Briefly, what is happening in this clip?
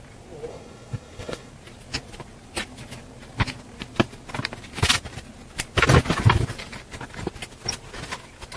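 Small handling noises of leatherwork at a marble-topped bench: scattered light taps and clicks as the leather piece and tools are moved.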